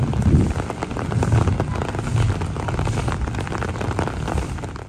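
Steady rain, with dense raindrops pattering on an umbrella overhead and a low rumble underneath. The sound cuts off abruptly just before the end.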